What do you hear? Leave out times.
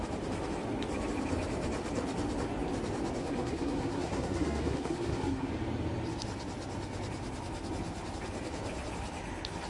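Coloured pencil rubbing and scratching on paper in continuous strokes, with a few faint clicks.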